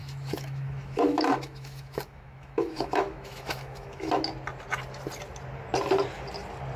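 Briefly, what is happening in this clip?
Ignition coils being pulled out of the spark-plug wells and laid down on the engine: an irregular string of sharp plastic-and-metal clicks and knocks, a few with a short ring, over a low steady hum.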